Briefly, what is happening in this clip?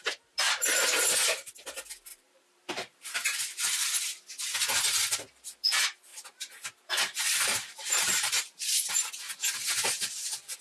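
Handling of small parts and containers: a plastic tub and a wire-mesh basket knocking and clinking against metal trays, with several stretches of liquid pouring, one of them poured through the mesh strainer into an aluminium tray.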